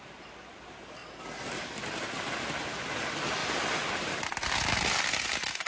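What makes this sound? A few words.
fireworks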